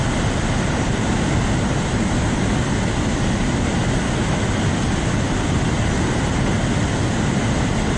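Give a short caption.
Manavgat River's fast, turbulent water rushing and churning below the waterfall: a steady, deep, unbroken rush with no change in level.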